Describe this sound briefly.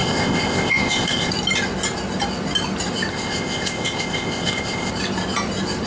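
Wire whisk stirring a liquid marinade in a glass bowl, with quick, irregular light clinks and scrapes of the wires against the glass.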